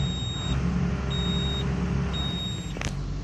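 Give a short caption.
Excavator engine running steadily with a faint repeated beep.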